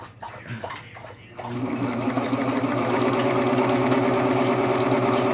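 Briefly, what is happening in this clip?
Serger (overlock sewing machine) stitching through fabric.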